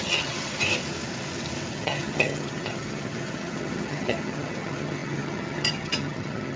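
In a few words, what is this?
wok stir-fry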